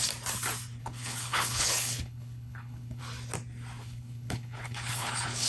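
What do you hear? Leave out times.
Fingers scratching and tapping lightly on a paper book.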